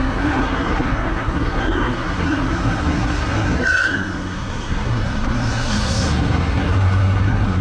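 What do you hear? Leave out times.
Modded Lectric XP e-bike's electric motor whining under way, its pitch slowly rising and falling as the speed changes, over a low rumble of wind and tyres.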